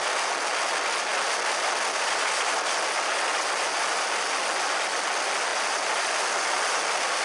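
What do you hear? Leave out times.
Steady rush of wind and road noise from a motorcycle cruising at constant speed, picked up by a camera mounted on the bike, with no distinct engine note above it.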